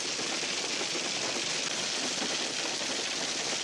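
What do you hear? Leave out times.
Heavy hail, stones about an inch across, falling with rain and pelting the road, ground and parked cars in a dense, rapid clatter over a steady hiss.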